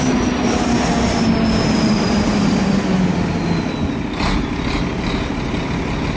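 Heavy machine running steadily, its low drone and a high whine slowly falling in pitch, with a short clatter about four seconds in.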